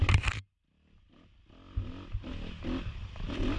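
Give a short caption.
Off-road vehicle engine revving up and down as it rides a rough trail, with heavy buffeting and rattle on the mounted camera.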